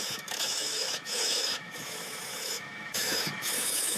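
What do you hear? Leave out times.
Wood lathe turning a wooden cylinder while a hand-held turning tool cuts into it.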